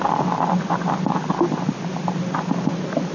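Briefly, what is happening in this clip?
Muffled clicks and knocks picked up by an underwater camera under the ice, in three clusters, over a steady low hum.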